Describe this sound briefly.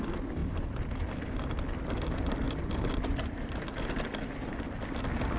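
Mountain bike descending a dirt and gravel trail: a steady rush of wind on the microphone with low rumble, and tyres crunching over loose dirt with small rattles and clicks from the bike.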